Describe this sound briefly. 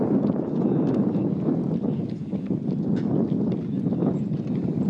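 A horse cantering on sand arena footing, its muffled hoofbeats under a steady rush of wind on the microphone.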